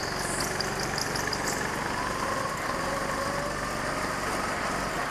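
Go-kart's small engine running at fairly steady revs, heard from the kart itself, with a short high squeal at the very start as the kart comes out of a corner.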